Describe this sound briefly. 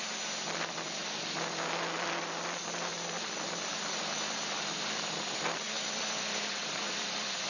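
A home-built drone's motors and propellers humming steadily, heard close up from its own onboard camera, with a rush of air over it. The pitch shifts slightly a couple of times as the motors change speed.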